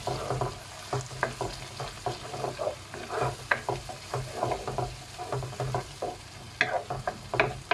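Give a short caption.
Freshly added ground shallot, onion, ginger and garlic paste sizzling in hot oil as a wooden spatula stirs it, scraping the pan in repeated irregular strokes. This is the paste being sautéed until cooked.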